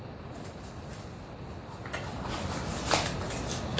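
A stack of picture cards being handled: faint rustling with a few light taps and clicks, starting about two seconds in.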